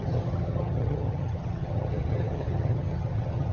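A steady low hum fills the room without a break, with faint voices behind it.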